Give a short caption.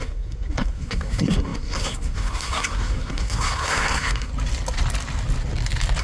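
Scattered rustling and crinkling.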